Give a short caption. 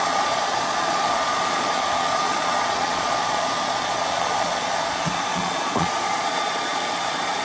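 Handheld hair dryer running steadily at close range, blowing on wet paint on a canvas to dry it. A loud even rush of air with a steady whine on top.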